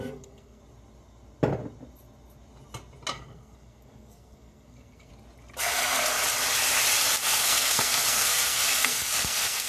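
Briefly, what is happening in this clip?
Sliced chicken breast dropped into hot oil in a nonstick pan on high heat.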